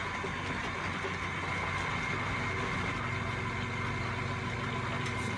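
KitchenAid stand mixer's motor running steadily as it whips heavy cream, a constant hum with a higher whine over it. It gets a little louder about two seconds in.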